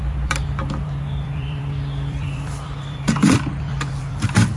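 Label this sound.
chemical sprayer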